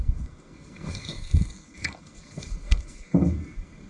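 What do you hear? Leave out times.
Scattered knocks, taps and rustles from a spinning rod and reel being handled in a jon boat.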